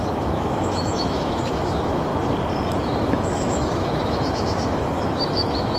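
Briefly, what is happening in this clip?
Small songbirds singing, with short high chirps, trills and quick whistled glides repeated throughout, over a steady low rush of background noise.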